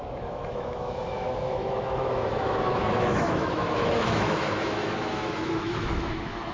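Race snowmobile engine passing at speed: the engine note swells to a peak midway, then its pitch drops and the sound fades as it moves away.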